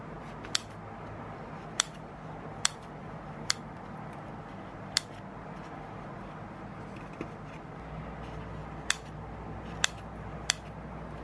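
Kitchen scissors snipping slits into soft bread rolls: about ten sharp clicks of the blades closing, at irregular intervals.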